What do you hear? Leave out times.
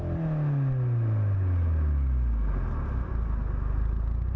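Exhaust note of a 2015-on Subaru WRX's turbocharged 2.0-litre flat-four through an Invidia catted J-pipe and Agency Power quad-tip titanium cat-back.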